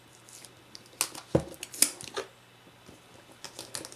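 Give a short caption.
Clear adhesive seal tabs being peeled off a cardboard product box, heard as soft rustling and a handful of scattered sharp clicks.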